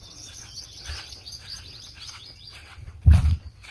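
Small birds chirping and twittering in quick high notes, thinning out after about two and a half seconds. A single brief low bump a little past three seconds is the loudest sound.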